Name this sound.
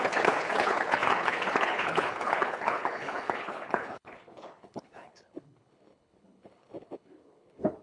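applause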